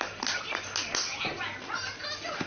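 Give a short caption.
Hook-and-loop straps of a cycling shoe being pulled and pressed shut by hand.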